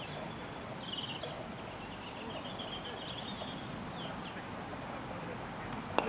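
Outdoor ambience with steady high-pitched chirping throughout, then a single sharp click near the end: a croquet mallet striking a ball.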